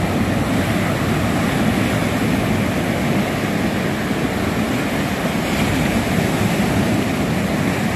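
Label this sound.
ocean waves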